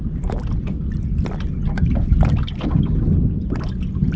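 Small waves lapping and slapping against the bass boat's hull in irregular little splashes, over a steady low rumble of wind on the microphone.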